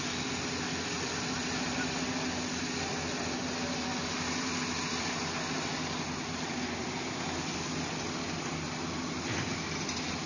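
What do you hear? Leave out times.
Wheeled excavator's diesel engine running steadily under load as it digs: a continuous engine drone with a steady hum.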